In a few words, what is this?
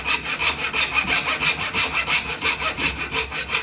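hand saw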